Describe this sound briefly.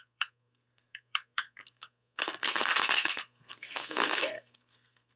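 Tarot cards being shuffled: a few scattered card clicks.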